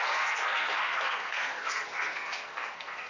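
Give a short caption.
Audience applauding a finished talk.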